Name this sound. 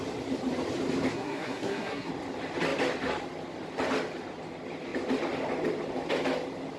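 train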